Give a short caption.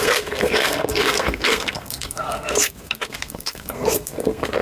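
Close-miked eating sounds: crunchy bites into a crisp fried hash brown patty and the chewing that follows, with several louder crunches spread through.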